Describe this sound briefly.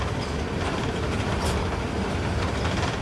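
Isuzu Erga Mio bus's inline-six diesel engine and road noise, heard from inside the cabin as the bus drives along at steady speed.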